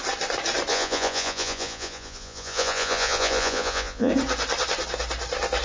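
Shaving brush working lather over a face, a quick run of soft scratchy rubbing strokes that eases off briefly about two seconds in. A short voice sound is heard about four seconds in.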